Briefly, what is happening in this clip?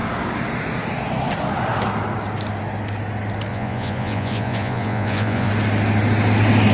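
Road traffic passing on a bridge road.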